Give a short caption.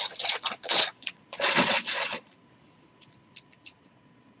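A foil wrapper of a Panini Prizm basketball card pack being torn open by hand.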